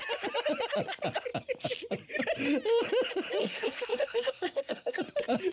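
Several men laughing together in quick, overlapping bursts.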